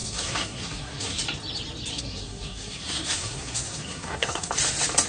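Outdoor ambience with small birds chirping, and a short run of crunching on gravel about four to five seconds in as someone stands and steps.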